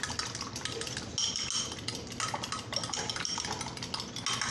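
Beaten eggs and seasonings being whisked by hand in a small glass bowl: a quick, uneven run of clinks as the utensil strikes the glass, with the wet egg stirring.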